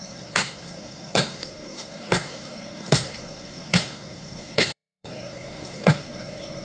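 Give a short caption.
Wood being chopped with a blade.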